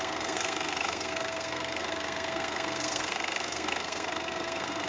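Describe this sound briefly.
8mm cine projector running, a steady mechanical whirr and fast clatter with a constant tone held under it.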